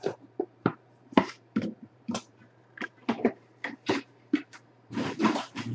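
Hands handling a wooden card box, making a run of short, irregular clicks and taps, with a short rushing noise in the last second.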